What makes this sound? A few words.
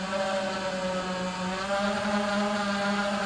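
drone motors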